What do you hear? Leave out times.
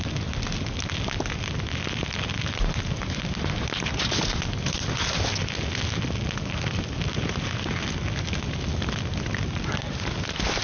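Wood campfire crackling with irregular sharp pops, a few louder ones scattered through, as a deer bone roasts over it.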